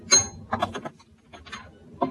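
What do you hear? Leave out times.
Metal spoon clinking against a glass tumbler as chia pudding is scooped from a plastic tub into it.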